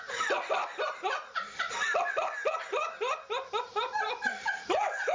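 A man laughing on purpose in a quick, even string of short "ha" bursts, about three or four a second, as he tries to laugh without smiling.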